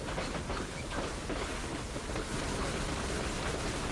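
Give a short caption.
Western Maryland Scenic Railroad 1309's steam whistle blowing a steady multi-note chord.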